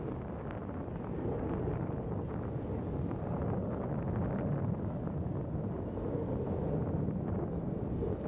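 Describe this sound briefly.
Steady wind buffeting the microphone: a low, even rumble with no pitched sound.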